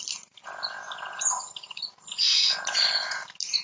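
A baby macaque making soft small sounds while being fed fruit: a few faint clicks, a thin high squeak, and one louder breathy noise about two and a half seconds in.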